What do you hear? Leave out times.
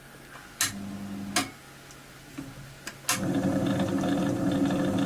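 Small electric motor driving a watchmaker's lathe by belt, starting and stopping on its own.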